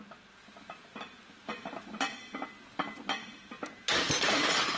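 Loaded barbell and weight plates clinking and clanking in a run of sharp metallic knocks during bench press reps. About four seconds in comes a louder clatter lasting about a second, as the bar goes back into the rack.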